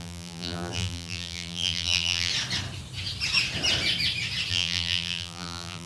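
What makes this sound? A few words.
bird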